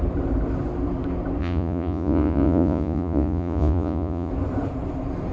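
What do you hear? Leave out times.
Inside a JNR 103 series electric train car: steady low rumble and hum with a few knocks.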